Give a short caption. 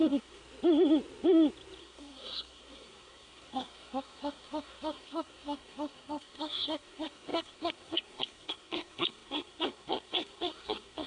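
Great horned owls calling.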